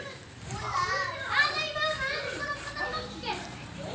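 Children's voices: high-pitched chatter and calling, loudest from about one to two and a half seconds in.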